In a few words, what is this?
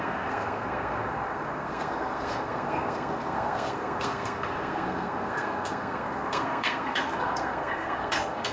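welder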